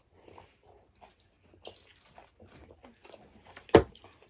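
Close-miked chewing and mouth sounds of people eating burgers: soft scattered wet clicks and smacks, with one short, sharp, much louder thump about four seconds in.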